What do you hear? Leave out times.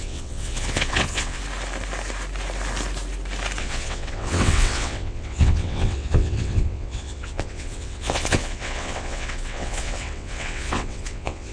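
Reformed gym chalk crushed and crumbled by hand into powder: irregular dry crunches and crackles throughout, over a faint steady low hum.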